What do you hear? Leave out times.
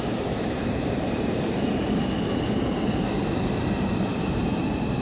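R142 New York City subway train pulling into the station and braking.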